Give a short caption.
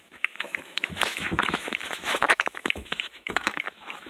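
Close handling noise from a plush toy being grabbed and turned against the microphone.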